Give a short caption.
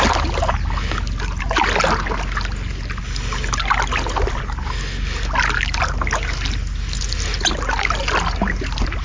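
Kayak paddle strokes in calm water.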